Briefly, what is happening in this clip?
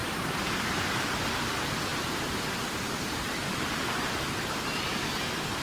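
Steady rushing of a small waterfall, water cascading over rock ledges in a forest stream.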